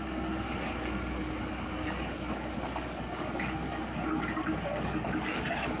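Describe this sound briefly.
Diesel engines of a Komatsu PC78US mini excavator and an Isuzu NMR 71 dump truck running.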